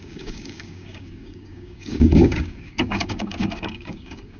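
Handling noise as something is set down and arranged by hand: a louder thump about two seconds in, followed by a run of light clicks and knocks.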